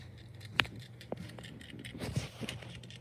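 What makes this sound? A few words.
clicks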